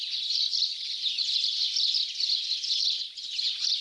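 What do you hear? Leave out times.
A dense morning chorus of many small birds chirping and twittering without pause.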